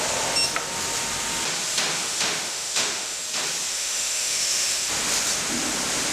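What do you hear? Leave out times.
Automatic pattern sewing machine running.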